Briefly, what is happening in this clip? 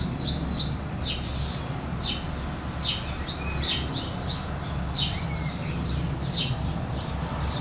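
Small birds calling.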